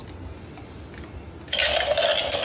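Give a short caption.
Scattered light clicks and taps of a Moluccan cockatoo's claws and beak on a hardwood floor as it handles a plush toy.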